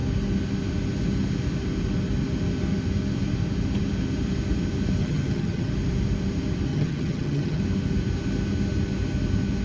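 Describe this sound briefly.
Steady rumble of a Boeing 757-300's jet engines idling, heard inside the passenger cabin, with a steady hum of a few tones over it.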